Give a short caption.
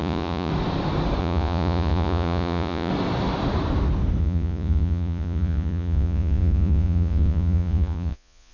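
City traffic.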